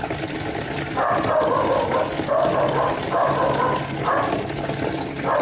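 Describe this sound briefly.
Water running from an outdoor tap into a plastic basin, steady throughout, with short bursts of splashing that come and go as a puppy is bathed in it.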